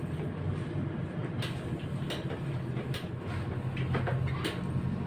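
Homemade electric blower running steadily with a low hum, forcing air into a charcoal stove; the hum grows a little louder near the end, with a few sharp clicks over it.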